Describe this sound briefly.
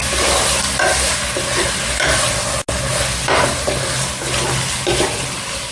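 Chicken pieces sizzling in spice paste in a nonstick pan, stirred with a wooden spatula.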